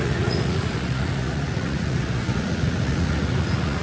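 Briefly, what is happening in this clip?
City street traffic: a steady, unbroken din of motorbikes and cars passing on the road.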